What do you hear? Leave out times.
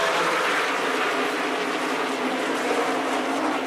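Pack of NASCAR Cup Series stock cars racing past at full speed, their V8 engines blending into one loud, continuous drone, with voices from the crowd mixed in.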